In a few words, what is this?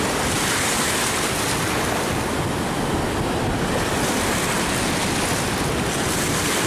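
sea waves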